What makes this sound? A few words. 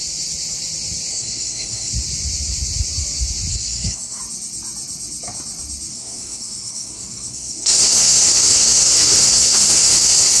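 insects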